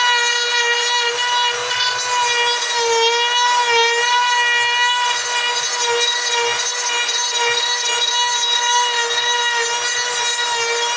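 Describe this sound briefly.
High-speed rotary carving tool running steadily while cutting grooves in wood, its pitch dipping slightly as the bit bites.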